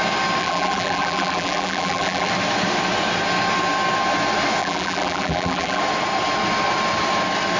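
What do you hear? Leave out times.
Tefal HV8 1800 W electric meat grinder running steadily with an even whine. It is under load, forcing spiced mince through the sausage-stuffing funnel into the casing.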